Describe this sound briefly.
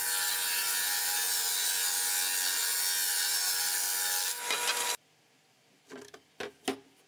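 Hitachi table saw running and cutting a wooden board: the noise of the blade in the wood over a steady motor whine.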